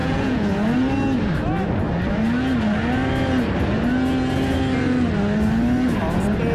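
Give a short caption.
2003 Polaris RMK 700 snowmobile's two-stroke engine running hard while riding through snow, its pitch rising and falling again and again as the throttle is worked, with stretches held steady.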